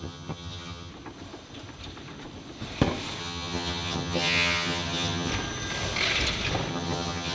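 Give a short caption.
Thin plastic bags rustling and crinkling as gloved hands handle a stack of them, with a few sharp knocks.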